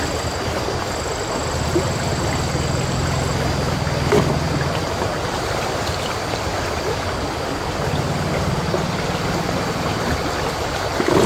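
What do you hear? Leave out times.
Steady rushing of a stream's running water, with a few sharp clicks or knocks on top.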